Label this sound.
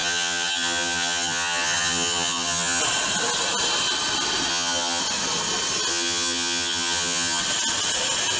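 vacuum pump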